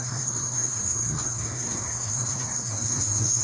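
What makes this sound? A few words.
insects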